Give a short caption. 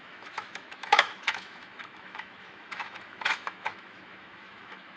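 Irregular light clicks and knocks from the parts of a homemade model combine harvester being handled, its header piece moved and tapped by hand.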